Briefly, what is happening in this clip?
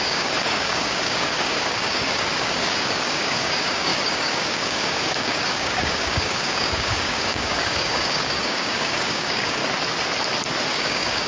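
Steady rain falling, mixed with a shallow rocky stream running over stones, with a few faint ticks along the way.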